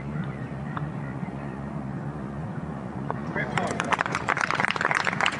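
Outdoor golf-course background: a steady low hum, joined in the last two seconds by faint distant voices and scattered clicks.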